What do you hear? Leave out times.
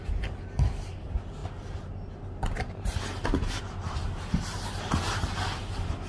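Handling noise and rustling as a person shifts her body and presses her inner thigh onto a foam roller, clothing and skin rubbing against it. A few sharp knocks stand out.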